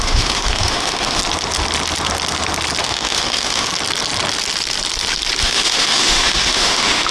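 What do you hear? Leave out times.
Spaghetti frying in a hot cast-iron skillet.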